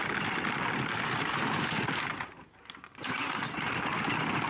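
Ride-on toy ATV driving over gravel, its hard plastic wheels crunching and crackling on the stones. The sound drops away briefly about two and a half seconds in, then starts again.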